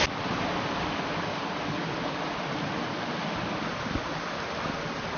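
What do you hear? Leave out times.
Mountain stream water running over rocks and pebbles in a steady rush.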